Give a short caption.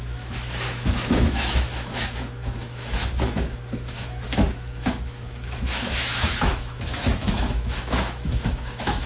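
Large cardboard box being handled and folded into shape: irregular knocks, flaps bending and cardboard rubbing, with a few louder thumps, over a steady low hum.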